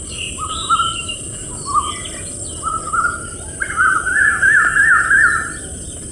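Songbirds calling outdoors: several short chirping notes over a steady background hiss, then a quicker run of repeated notes about three and a half seconds in that lasts nearly two seconds. The sound cuts off abruptly near the end.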